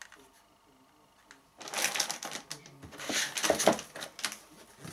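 Foam packaging insert and cardboard graphics-card box being handled. About two seconds in, a loud run of scraping and rustling with sharp clicks begins, then tapers near the end.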